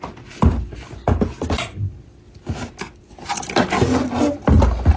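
Packaging being handled while unboxing: a cardboard box and a clear plastic blister pack knocking and rustling in scattered clicks and taps. There is a quiet pause in the middle, and the loudest knock comes near the end.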